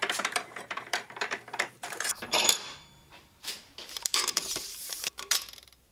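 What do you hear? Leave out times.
Metal being worked by hand: runs of scraping, rasping strokes with knocks, with a quiet gap between them.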